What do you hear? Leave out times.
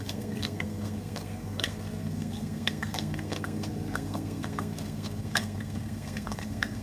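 Raccoons, a mother and her kits, chewing dry kibble: many sharp, irregular crunches and clicks, over a steady low hum.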